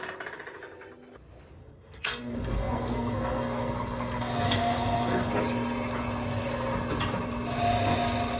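A click about two seconds in, then a small electric motor in an interactive museum exhibit running with a steady hum.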